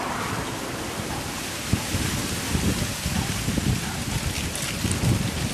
Autumn Bakio
Warm south wind in the trees and leaves running through the streets